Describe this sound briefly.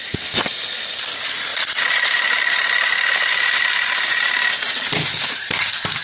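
Small gear motors of battery-powered toy trains whining and clattering on plastic track.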